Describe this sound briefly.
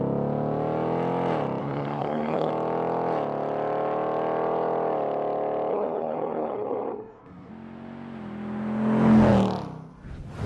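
2021 Ford Mustang Mach 1's 5.0-litre V8 through its stock exhaust in track mode.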